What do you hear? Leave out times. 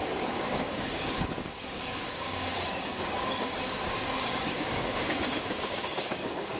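Freight cars (tank cars and covered hoppers) of a passing freight train, their steel wheels rolling over the rail in a steady rumble and clatter, with faint steady squealing tones from the wheels.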